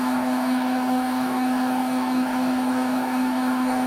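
Hot-air popcorn maker running, its fan motor blowing hot air with a steady, unchanging hum over a rushing of air, puffing dried snack pellets without oil.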